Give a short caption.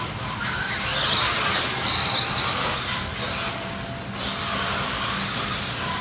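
Electric motor of a 1/10-scale Associated RC10 two-wheel-drive buggy whining as it is driven around a dirt track, the pitch rising and falling over and over with the throttle through the corners and straights.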